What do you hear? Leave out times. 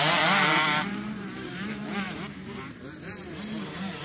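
Several motocross bikes passing close one after another through a corner, their engines revving up and dropping back as the riders brake and accelerate.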